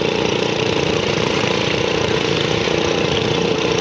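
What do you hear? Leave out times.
Small garden-tractor engine idling steadily while the tractor waits hitched to the weight sled.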